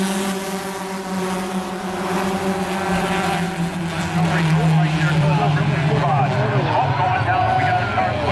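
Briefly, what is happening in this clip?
A pack of four-cylinder stock cars running around a short oval, several engines sounding together, their pitch rising and falling as the cars pass and pull away.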